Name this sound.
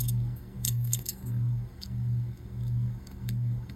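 box knife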